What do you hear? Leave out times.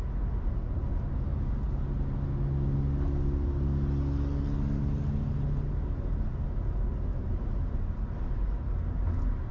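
Car driving along a road: a steady low engine and tyre rumble.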